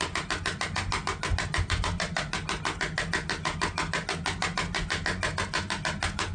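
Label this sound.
glass scraping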